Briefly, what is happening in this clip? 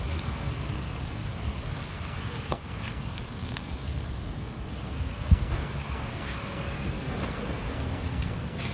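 Skewered pork barbecue sizzling over a charcoal grill, a steady hiss.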